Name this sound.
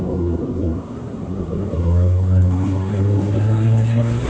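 engine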